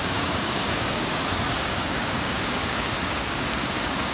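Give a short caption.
A waterfall's steady rush of falling water.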